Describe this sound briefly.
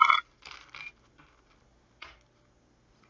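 A deck of cards shuffled by hand.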